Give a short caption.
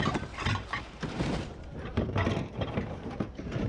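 Assorted hard goods being rummaged through in a thrift-store bin: a run of irregular clatters and knocks as objects are shifted and bump together.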